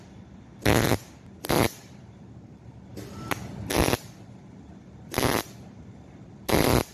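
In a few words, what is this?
MIG welder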